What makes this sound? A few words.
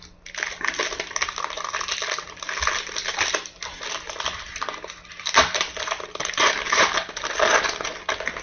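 card pack wrapper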